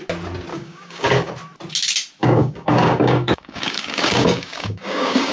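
Small household items tossed one after another into a wooden drawer, thunking and knocking against its boards, with a plastic packet rustling. Near the end the drawer slides along on its runners.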